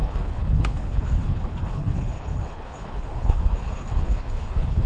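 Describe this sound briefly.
Wind buffeting the microphone in gusts.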